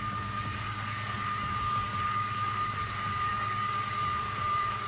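2000 Ford Mustang GT's 4.6-litre V8 idling, with a steady, high-pitched awful whining noise from the accessory belt drive over the low engine hum. The owner traces the whine to a failing idler pulley.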